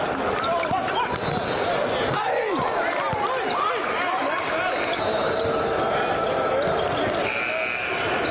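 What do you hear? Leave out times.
Live gym sound of a basketball game: crowd chatter in a large hall, a basketball dribbling on the hardwood, and sneakers squeaking on the court now and then.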